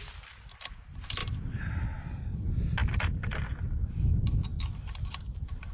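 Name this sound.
rifle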